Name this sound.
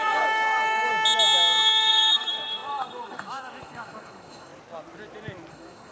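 horn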